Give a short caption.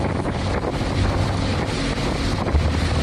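Wind buffeting the microphone and water rushing past the hull of a motorboat underway through choppy water, with a few stronger low gusts.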